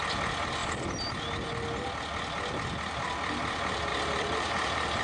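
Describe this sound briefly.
Diesel dump truck running steadily, a low, even engine noise.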